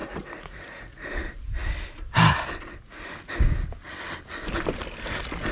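A rider breathes hard as a Nukeproof Scout hardtail mountain bike rattles down a rocky trail, with louder knocks about two and a half and three and a half seconds in.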